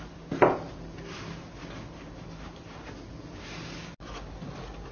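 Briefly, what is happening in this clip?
Soft rustling and swishing of a cotton waffle-weave tea towel as hands wrap a ball of bread dough on a wooden board.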